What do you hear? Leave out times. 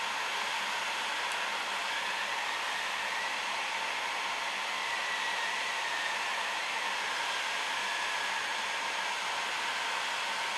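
Construction heat gun blowing hot air steadily, with a faint whine from its fan motor, heating an LED lamp's aluminium board so the LEDs can be desoldered.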